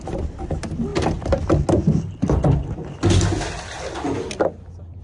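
Handling noise from unhooking a small yellowtail with pliers over a landing net on a boat deck: a quick run of sharp clicks and knocks, then a louder rustling clatter a little after three seconds in.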